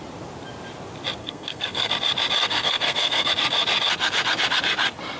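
Bahco Laplander folding saw cutting an angle into the end of a thin wooden stick with quick back-and-forth strokes, starting about a second in and stopping about a second before the end, followed by a single light click.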